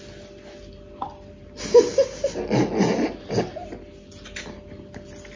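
A short wordless vocal outburst from a person reacting to the taste of a sour dried fruit. It starts about two seconds in and lasts under two seconds, with a few small mouth sounds after it.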